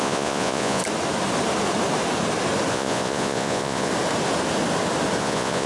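Steady rushing of river water pouring over rocks, an even, unbroken roar of whitewater.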